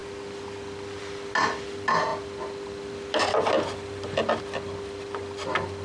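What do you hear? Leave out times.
Scattered clicks and knocks of a small brushless electric motor and metal parts being handled and fitted into a model boat's hull.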